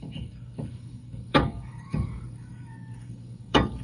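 Sharp metallic clanks and knocks from a disc-brake caliper and its bolts being handled as the caliper is worked loose. There are four knocks: the loudest, with a short ring, about one and a half seconds in, and two close together near the end.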